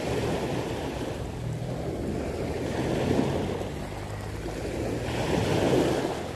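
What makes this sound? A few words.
waves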